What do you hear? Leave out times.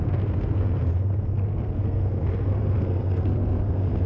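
Steady roar of wind blasting the microphone of a camera riding downhill at speed, heavy and low, with no break.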